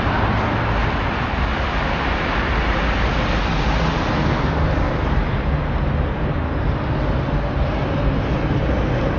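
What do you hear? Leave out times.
City street ambience: a steady rumble of road traffic from cars on the avenue, with passersby talking.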